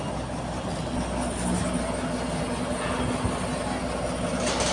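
Kato crane's diesel engine idling steadily, with a short hiss near the end.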